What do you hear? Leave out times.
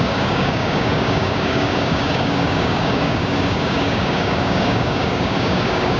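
Whitewater rapids of the Niagara River pouring over rock ledges into a hydraulic jump: a steady, even rush of churning water.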